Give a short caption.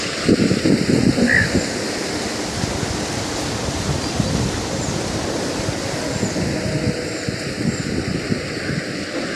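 Steady open-air ambience with a faint even hiss.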